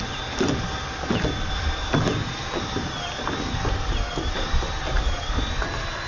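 Handheld power drill running steadily under load, driving a long, dull, rusty paddle bit through a wooden piling. The motor whine dips slightly in pitch now and then as the bit bites, with irregular knocks and crackles of the bit chewing through the wood.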